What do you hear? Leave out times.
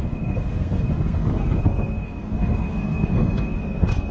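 Deep steady rumble of a berthed harbour ferry.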